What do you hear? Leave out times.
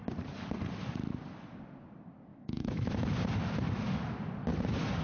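Aerial fireworks going off.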